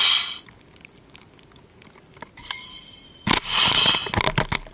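Soda-bottle water rocket launch: compressed air and water hiss out of the PVC launcher, cutting off about half a second in. About three and a half seconds in comes a sharp knock, then a quick patter of taps as falling water drops hit the upward-facing camera.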